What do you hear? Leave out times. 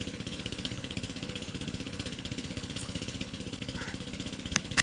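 A steady low mechanical hum runs throughout.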